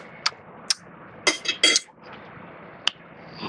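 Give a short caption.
Mouth sounds of tasting curry from a spoon: a scattered series of short slurps, smacks and clicks over a faint steady hiss.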